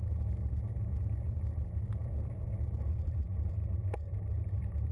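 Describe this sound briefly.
Rolling noise of a bicycle on pavement, carried through a handlebar-mounted camera as a loud, steady low rumble, with a few sharp knocks from bumps.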